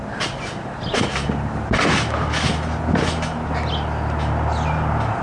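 Small birds chirping in short, repeated falling notes, over a low steady hum. A few sharp knocks cut in, the loudest about one and a half seconds in.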